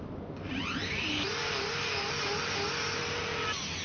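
Angle grinder with a hoof-trimming disc spinning up with a rising whine about a second in, running steadily, then winding down near the end.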